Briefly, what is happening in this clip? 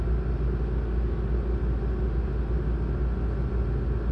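Skid steer engine running steadily at a constant speed.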